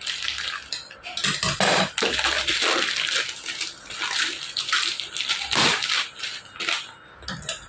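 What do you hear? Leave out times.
Parcel packaging being handled: a plastic courier mailer snipped with scissors, a cardboard box opened, and bubble wrap crinkling, in irregular rustling bursts with a few short pauses.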